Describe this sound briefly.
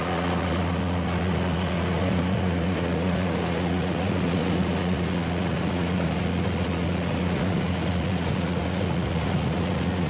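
Single-engine light aircraft's piston engine and propeller heard from inside the cockpit, a steady low hum.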